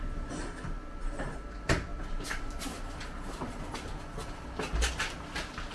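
A few brief light knocks and rustles in a quiet room, over a faint steady hum.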